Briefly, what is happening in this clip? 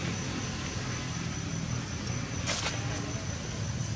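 Steady low hum of a running motor vehicle engine.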